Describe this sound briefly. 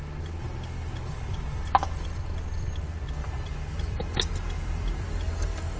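Steady low rumble of a car's engine and tyres heard from inside the cabin.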